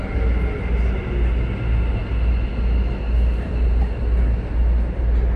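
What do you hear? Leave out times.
Keikyu 1000 series electric train slowing into a station, heard from inside the car: a pulsing low rumble of wheels on rail with thin steady whines from its Mitsubishi IGBT-VVVF inverter.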